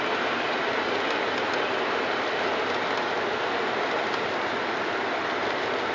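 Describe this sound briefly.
O gauge model freight train of MTH high-cube boxcars rolling past: a steady rolling rumble of metal wheels on the track, with occasional faint clicks.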